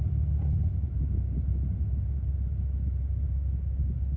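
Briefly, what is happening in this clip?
BMW E92 328i's straight-six through a catless exhaust, running steadily at low revs.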